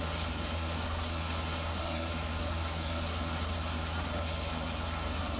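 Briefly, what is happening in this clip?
Toyota 2SZ-FE 1.3-litre four-cylinder engine idling steadily, heard close to its tailpipe.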